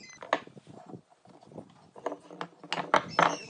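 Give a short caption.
Rapid wood-on-wood knocking as a hardwood block taps a glued pine mortise-and-tenon joint home. The knocking comes first as a slower run.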